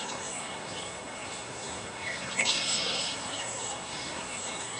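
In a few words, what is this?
songbirds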